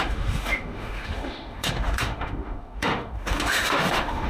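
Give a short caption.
Irregular metal clanks, knocks and rattles as the buckles and straps along the bottom of a curtainsider trailer's side curtain are unhooked from the side rail and the curtain is pulled open.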